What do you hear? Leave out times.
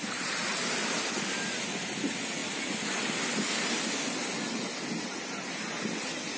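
Sea waves breaking and washing up a sandy beach.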